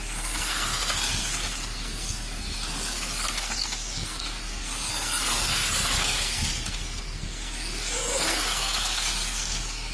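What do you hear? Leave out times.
Pack of PRO10-class electric radio-controlled racing cars lapping the circuit, their motors giving high whines that rise and fall in pitch as the cars speed up, brake and pass.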